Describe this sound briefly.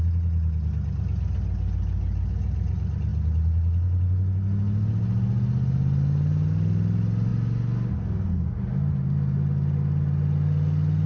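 1965 Ford Galaxie 500's 351 Windsor V8, heard from inside the cabin, pulling away through the gears of its four-speed Toploader manual.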